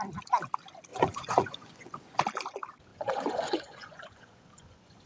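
Water trickling and splashing in irregular bursts as a drifting gillnet is worked over the side of a boat, with a longer, heavier splash about three seconds in.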